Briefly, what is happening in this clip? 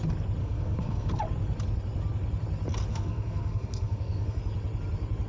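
A vehicle's engine running steadily as it drives, a low rumble throughout.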